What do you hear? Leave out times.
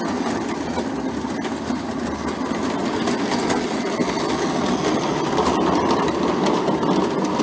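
O gauge three-rail model train running: a steady whirring rumble of its electric motor and wheels on the track.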